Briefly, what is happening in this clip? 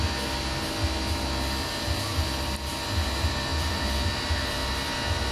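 CNC lathe running as a cutting tool turns grooves into an 80% tungsten dart barrel: a steady machine hum with several steady whining tones over an uneven low rumble.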